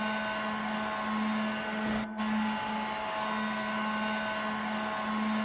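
Victoria Salmon Kings' 2009 arena goal horn blowing one steady low note. It breaks off briefly about two seconds in and sounds again: the closing blasts of a three-blast goal horn.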